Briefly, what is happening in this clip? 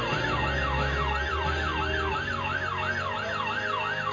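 Emergency vehicle siren on a fast yelp.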